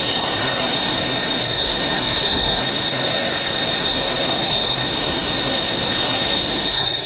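Haas TL-1 CNC lathe running at speed with a steady high-pitched whine over a dense hiss of coolant spray. The sound cuts off abruptly near the end.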